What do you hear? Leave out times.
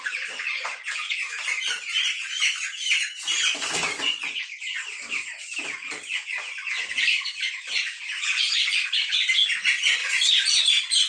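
A flock of two-week-old broiler chicks peeping constantly in a dense high chorus, with wing flapping and knocks as the birds are caught from the pen.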